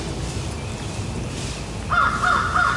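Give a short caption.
Hand-made turkey call sounded by a hunter.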